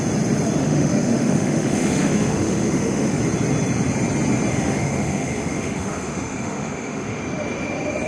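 Metro train standing at a station with its doors open: a steady loud rush of train and station noise with a thin high whine, heard first from the platform and then from inside the car. Near the end a faint rising tone comes in.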